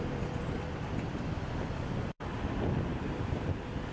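Steady road traffic rumble mixed with wind buffeting the microphone, broken by a momentary dropout to silence a little past halfway.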